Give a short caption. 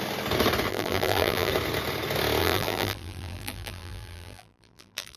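Corded power tool working on the metal cabinet of an old Frigidaire freezer: two short bursts.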